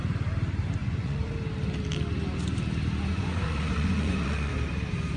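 Low, steady rumble of a motor vehicle engine running, with no break or change in pitch.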